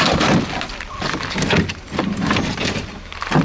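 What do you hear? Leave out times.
Camping gear being packed into a car's boot: rustling fabric and irregular thuds and knocks as bundles are shoved into place.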